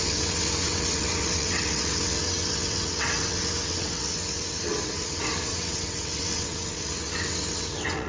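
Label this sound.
hiss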